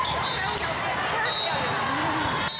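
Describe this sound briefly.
Busy indoor volleyball hall din: balls being struck and bouncing.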